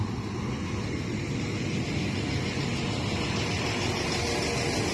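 Northern Ireland Railways Class 4000 diesel multiple unit running past along the platform: a steady noise of wheels on rails and underfloor diesel engine that grows steadily louder as the train draws alongside.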